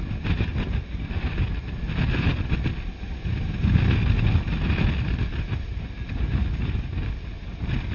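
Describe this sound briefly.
Strong wind of 35 to 45 knots buffeting the microphone and blowing through the rigging, with sea water rushing and splashing along the hull of a Sun Odyssey 349 sailing yacht in rough seas. The noise rises and falls with the gusts and waves.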